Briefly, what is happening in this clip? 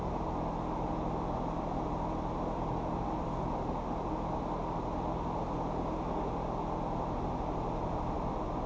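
Steady low hum and rumble of machinery with a dull noise layered over it, unchanging throughout and with no distinct knocks or voices.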